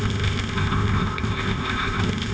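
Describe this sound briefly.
Steady wind rush and rolling road noise from a camera mounted on a moving bicycle's handlebars, with a heavy low rumble throughout.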